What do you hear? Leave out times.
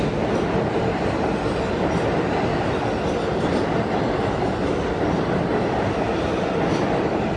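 R188 subway train pulling out of the station.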